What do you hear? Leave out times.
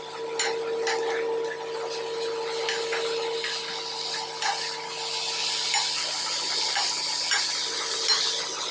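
Plastic spatula stirring shredded cabbage in a nonstick wok, with light scrapes and taps over a soft sizzle.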